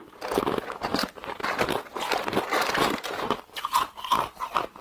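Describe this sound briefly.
Ice cubes being bitten and chewed, a continuous close-miked run of sharp crunches.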